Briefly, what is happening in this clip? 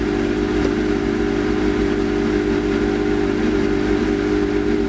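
Yamaha Venture snowmobile's four-stroke four-cylinder engine idling steadily after being jump-started from a dead battery.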